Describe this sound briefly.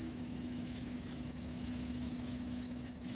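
Many crickets chirping in a steady, high-pitched chorus.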